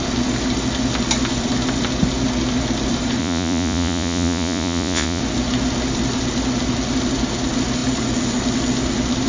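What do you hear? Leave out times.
Shrimp and sliced mushrooms sizzling steadily in a frying pan, with a faint click now and then.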